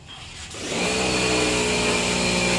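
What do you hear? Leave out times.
Pressure washer running while its water jet hisses over a spray drone, the motor and pump giving a steady whine.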